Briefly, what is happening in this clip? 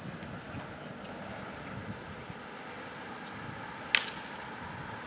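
Baseball bat hitting tossed balls in a batting cage.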